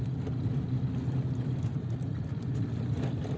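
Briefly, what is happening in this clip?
Toyota Qualis engine and cabin noise heard from inside while it is driven over rough off-road ground, with short knocks and rattles from the body.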